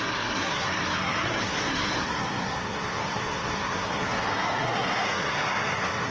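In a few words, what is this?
road traffic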